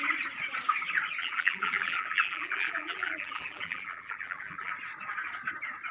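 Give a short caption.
A large flock of young broiler chickens chirping together in a continuous dense chorus, with a few sharper, louder calls standing out now and then.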